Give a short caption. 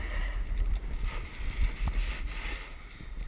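Edges scraping and hissing over groomed snow while sliding downhill, in long swells, with wind rumbling on the body-mounted camera's microphone and occasional knocks from bumps.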